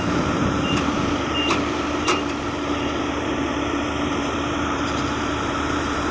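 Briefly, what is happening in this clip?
Diesel dump truck engine running under load as the truck manoeuvres on dirt.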